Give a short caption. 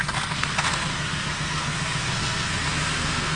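A convoy of British Rail Class 20 diesel locomotives.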